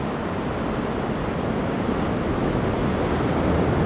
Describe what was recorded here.
sound of the waves, At the seaside, Standing on the rocky shore, Zoom H2n MS+XY